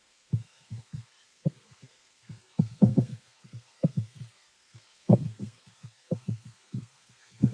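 Soft, low thumps and knocks at irregular intervals, a dozen or so with some in quick clusters, from a computer and desk being handled while a document is paged forward, picked up by a video-call microphone.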